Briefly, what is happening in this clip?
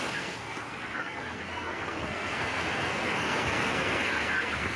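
Small sea waves breaking on a sandy shore.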